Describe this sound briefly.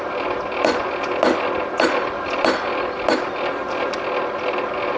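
A hand hammer strikes steel on an anvil.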